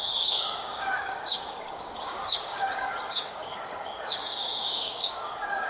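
Birds calling: short chirps about once a second, with two longer calls, one at the start and one about four seconds in, over faint outdoor background noise.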